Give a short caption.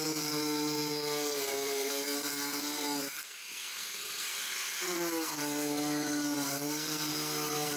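Angle grinder with a cutting disc cutting through an aluminium composite (Alupanel) sheet: a steady motor whine over a hissing cut.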